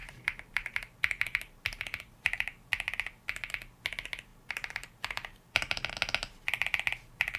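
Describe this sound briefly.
Typing on a mechanical keyboard fitted with WS Yellow linear switches, in a switch sound test. Fast runs of keystrokes are broken by short pauses.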